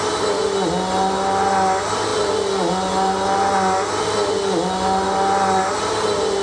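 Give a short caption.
Bagless upright vacuum cleaner running on carpet.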